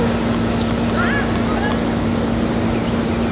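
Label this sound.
tennis ball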